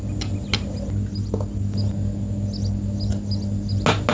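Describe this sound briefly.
Small hard parts being handled and set down.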